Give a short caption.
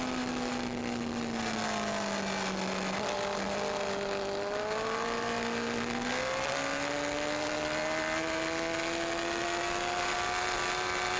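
Suzuki GSX-R1000 K1's inline-four engine, heard from an onboard camera at track speed.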